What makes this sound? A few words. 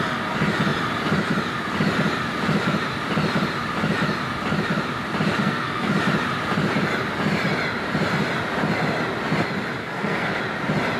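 passenger train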